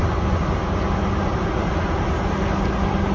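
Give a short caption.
Flatbed tow truck's engine running steadily while its tilted bed is lowered to level under the load of a minibus. It gives a constant low drone whose upper hum fades and returns a few times.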